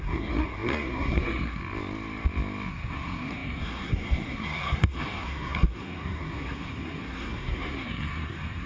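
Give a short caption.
Dirt bike engine revving up and falling off again and again as the rider accelerates and shifts, heard from the rider's helmet.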